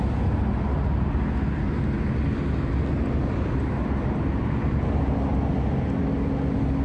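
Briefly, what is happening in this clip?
Steady city road traffic noise, with the low hum of passing vehicle engines.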